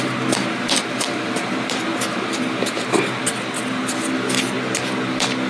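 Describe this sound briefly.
A metal tool cutting and crumbling a mound of kinetic sand.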